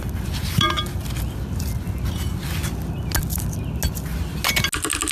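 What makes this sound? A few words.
clicking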